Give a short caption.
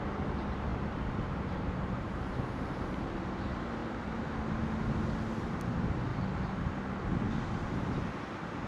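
A train running past on the tracks: a heavy, steady rumble with a low hum.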